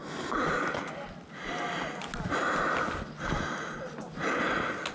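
A person breathing hard close to the microphone, a heavy breath about once a second, with two sharp clicks.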